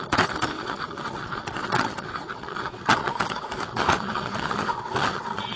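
Ride-along sound of a bicycle on a rough, potholed dirt street: irregular rattles and knocks from the frame over a steady road noise. A short high ringing tone sounds near the end.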